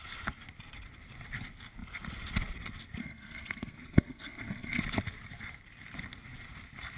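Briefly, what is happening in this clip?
Skis swishing and scraping through snow on a fast downhill run, with wind rushing over the microphone and irregular sharp knocks.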